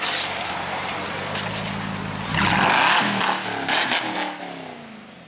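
Supercar engine accelerating hard past the listener: the exhaust note climbs to its loudest about halfway through, then its pitch falls away and fades as the car moves off.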